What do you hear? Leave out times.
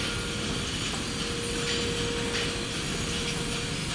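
Carton filling machine on a dairy packaging line running.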